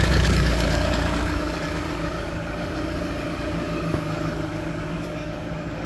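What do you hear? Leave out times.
1987 Mercury 45 hp Classic 50 inline four-cylinder two-stroke outboard running in a water test barrel on its first runs after a carburettor rebuild.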